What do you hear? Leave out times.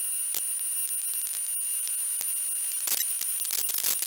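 Steady high-pitched whine over hiss from the audio channel of a 5.8 GHz analog FPV video link, recorded through the receiver. It is broken by bursts of crackling static.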